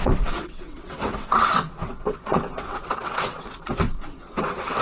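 Gloved hands handling a cardboard Panini Prizm trading-card box: a sharp click about a quarter-second in, then scattered rustles and light knocks of cardboard.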